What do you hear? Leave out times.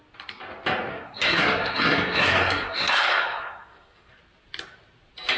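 Cordless drill/driver driving screws to fasten a galvanized sheet-steel predator guard to a wooden post. It comes in three bursts of rapid sharp strikes.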